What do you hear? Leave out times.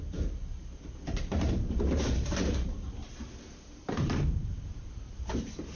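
Irregular knocks and clunks.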